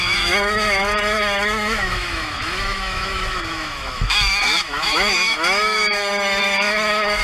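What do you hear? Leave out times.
Single-cylinder 50 cc two-stroke engine of a Jawa 50 Pionýr motocross bike, heard from on board, revving hard with a constantly wavering pitch.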